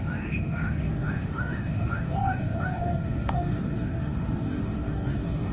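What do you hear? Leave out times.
Baby monkeys calling.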